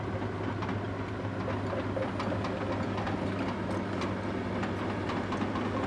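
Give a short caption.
Hitachi Zaxis 200 excavator's diesel engine running steadily as the machine digs.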